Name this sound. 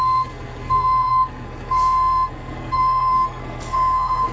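backup alarm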